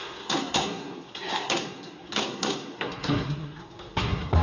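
A run of sharp knocks and clicks, irregular, a few a second, with two heavier low thuds near the end.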